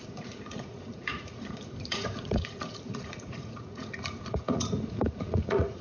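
Kitchen utensils clinking and knocking against a saucepan, a few scattered taps at first and then more frequent, louder knocks in the second half.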